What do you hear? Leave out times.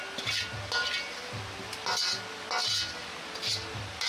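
Metal ladle scraping and clinking against a wok as sticky caramel-coated oat granola is scooped out.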